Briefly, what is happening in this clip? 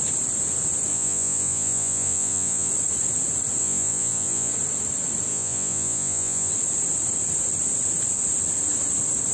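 Chorus of meadow insects stridulating: a steady, unbroken high-pitched buzz.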